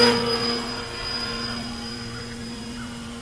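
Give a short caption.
Multiplex Heron RC motor glider's electric motor and propeller whining under power as the model climbs out after a hand launch.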